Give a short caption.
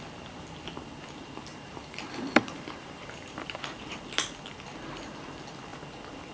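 British Shorthair kittens crunching dry kibble.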